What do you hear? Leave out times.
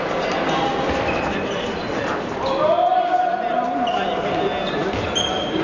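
A handball bouncing and slapping on a sports-hall court during play, with players and spectators shouting in the echoing hall.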